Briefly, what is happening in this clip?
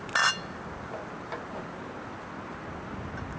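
Snowblower parts and hand tools clanking and clinking as the rear pulley comes off the auger shaft.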